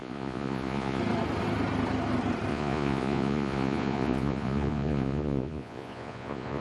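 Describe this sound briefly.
Small engine of a track ride car running steadily as the car drives along, with wind buffeting the microphone.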